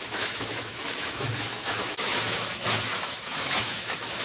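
Clear plastic wrapping crinkling and rustling in uneven bursts as it is pulled off a new desk chair, with a few soft low thuds.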